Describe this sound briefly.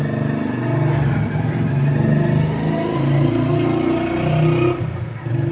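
A motor vehicle's engine running close by.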